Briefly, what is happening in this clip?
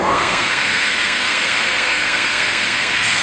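Computer beam saw cutting a melamine-faced particleboard panel.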